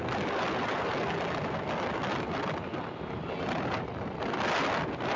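Loud, steady wind rushing over the microphone of a moving vehicle, mixed with engine noise from the racing auto-rickshaws alongside.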